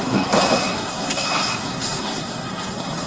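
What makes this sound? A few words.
forklift beeper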